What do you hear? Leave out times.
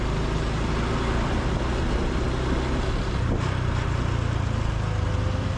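Honda Super Cub C125's single-cylinder four-stroke engine and exhaust running steadily under way.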